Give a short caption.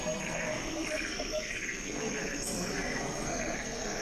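Rhythmic chirping of crickets and birds.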